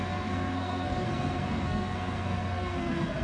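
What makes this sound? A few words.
concrete mixer truck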